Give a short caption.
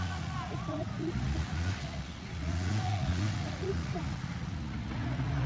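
An off-road 4x4's engine running and revving up and down as the vehicle works through deep mud.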